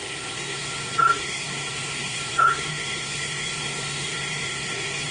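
Creality CR-10S Pro V2 3D printer's touchscreen beeping three times, about a second and a half apart, as its on-screen buttons are pressed. A steady low hum comes in about half a second in.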